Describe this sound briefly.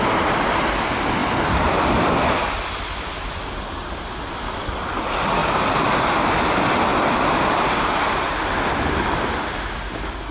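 Sea surf washing on a rocky shore.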